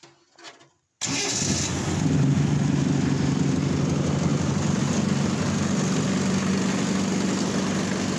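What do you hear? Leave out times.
Land Rover 200Tdi four-cylinder turbodiesel engine running steadily.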